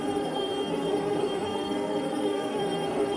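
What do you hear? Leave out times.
Steady electrical hum over an even hiss, unchanging throughout.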